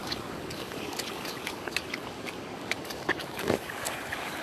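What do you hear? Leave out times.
Wind buffeting the microphone over scattered footsteps on wet asphalt and floodwater lapping at the road's edge.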